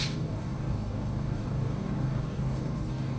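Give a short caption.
Steady low background hum of room tone, with no speech.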